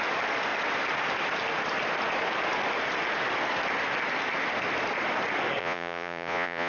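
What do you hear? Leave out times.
Audience in a hall applauding, a dense, steady clapping.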